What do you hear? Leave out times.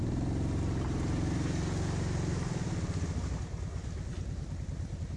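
A quad bike's V-twin engine running under load through deep mud, revving up and down again and again.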